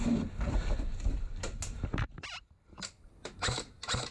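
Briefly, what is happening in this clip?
Irregular knocks, clicks and rustling from a player's gear and rifle being handled while moving about inside a wooden cabin, over a low rumble.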